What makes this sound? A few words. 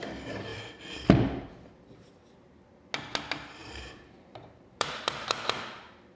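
scrubbing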